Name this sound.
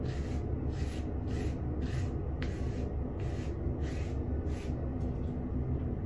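hair rubbing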